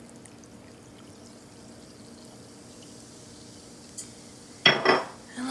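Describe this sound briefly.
Club soda poured from a small glass bottle into a glass of ice: a faint fizzing hiss with a few light ice clicks.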